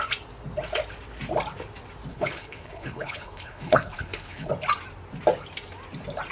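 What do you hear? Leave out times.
Coolant gurgling and bubbling in a filling funnel on the radiator neck of a 1989 Dodge D100.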